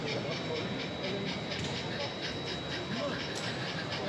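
Sound-equipped model steam locomotive chuffing steadily, about five hissing chuffs a second, over background chatter of voices.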